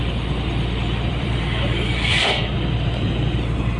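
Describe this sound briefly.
Crane's diesel engine running steadily as it hoists the ram of a diesel pile hammer.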